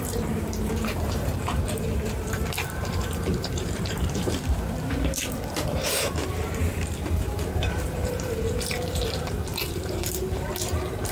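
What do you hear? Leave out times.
Close-miked eating sounds: wet chewing with many scattered sharp mouth clicks, over a steady low hum.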